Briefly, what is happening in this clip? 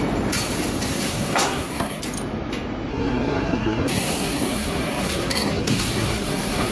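Steady, loud machinery din from an induction heating line heating steel rivet bars to glowing, with a few sharp metallic knocks.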